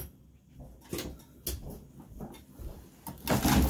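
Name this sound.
person moving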